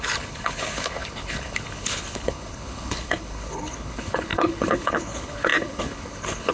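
Dry wooden sticks knocking and clacking together as they are laid on a small smoking fire. Scattered sharp clicks, with a run of louder knocks about three and a half to five and a half seconds in.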